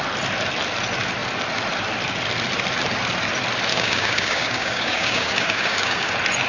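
HO-scale model freight trains running past on the layout's track: a steady rolling noise of the wagons on the rails, growing a little louder about four seconds in as the second train passes close by.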